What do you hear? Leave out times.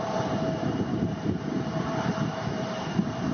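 Boeing 787-8's Rolls-Royce Trent 1000 turbofans at takeoff thrust as the airliner climbs away: a steady jet roar with steady whining tones running through it.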